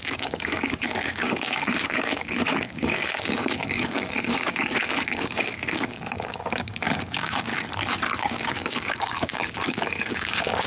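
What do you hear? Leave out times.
A wooden spoon stirring saucy rice in a ceramic bowl, with short knocks and sticky, wet sounds.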